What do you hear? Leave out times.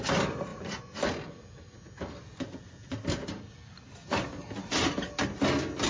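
Irregular knocks and scrapes of handling.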